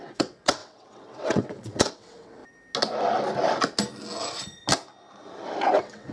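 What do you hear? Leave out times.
A fingerboard rolling and scraping across a wooden tabletop and along a small metal rail, with several sharp clacks as the board's tail and wheels strike the table.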